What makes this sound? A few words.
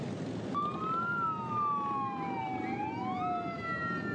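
police siren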